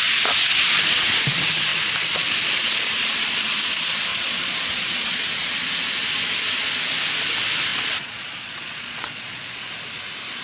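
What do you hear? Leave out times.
N-gauge model trains running on the track, a steady hissing whir of small motors and wheels on rails, with an occasional light click.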